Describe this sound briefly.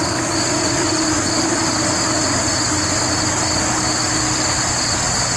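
Summer insect chorus trilling steadily.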